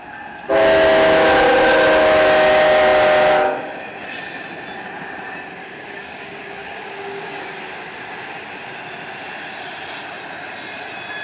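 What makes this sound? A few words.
train horn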